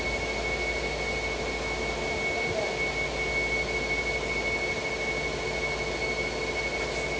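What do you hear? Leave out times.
Crawler crane's diesel engine running steadily at a construction site, with a constant high whine over a low rumble.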